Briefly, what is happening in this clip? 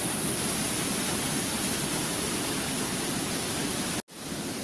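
Muddy floodwater pouring over a wide lake weir and churning through rocky rapids below: a steady, heavy rush of water.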